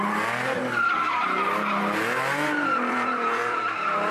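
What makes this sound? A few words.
car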